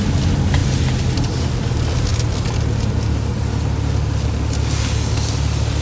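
A car's steady low rumble, heard from inside the cabin.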